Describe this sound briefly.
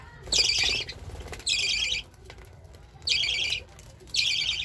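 Budgerigars at a seed feeder.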